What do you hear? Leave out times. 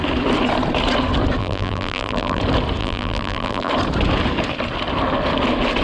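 Fezzari La Sal Peak hardtail mountain bike rolling downhill over slickrock: a steady rumble and hum from the knobby tyres on the rock, with small rattles from the bike.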